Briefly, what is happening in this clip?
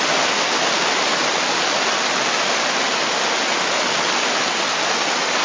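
Heavy rain pouring down in a steady, even hiss, falling on a tarp shelter overhead and on the wet ground around it.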